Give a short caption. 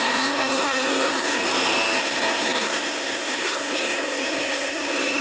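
Dyson DC24 upright vacuum cleaner running with a steady high whine.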